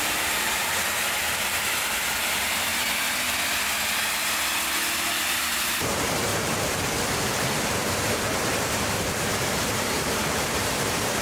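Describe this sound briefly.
Steady hiss of factory hall noise.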